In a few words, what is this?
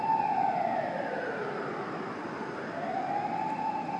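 siren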